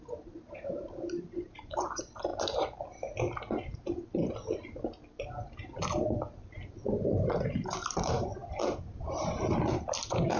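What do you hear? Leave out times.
Close-miked chewing and wet mouth clicks of a person eating spiced rice and boiled egg by hand.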